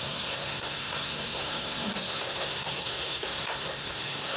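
Slices of pork sizzling steadily in a hot ridged grill pan, with scattered light clicks of metal tongs against the pan as the pieces are turned.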